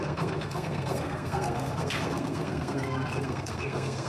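A steady low mechanical hum, engine-like, with faint voices over it and a sharp click about two seconds in.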